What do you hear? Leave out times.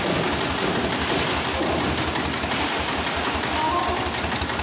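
Heavy-duty long-arm zigzag sail-making sewing machine (9366HM) stitching through thick layered sailcloth, running with a fast, even clatter of needle strokes.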